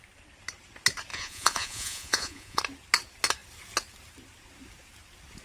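A utensil clinking against a cooking pan while food is stirred: about ten sharp, irregular clinks between about a half and three and a half seconds in, then it stops.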